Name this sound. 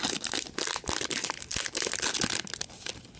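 foil wrapper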